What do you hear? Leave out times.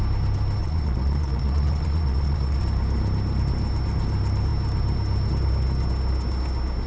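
Single-engine light aircraft's piston engine heard inside the cockpit as a steady drone.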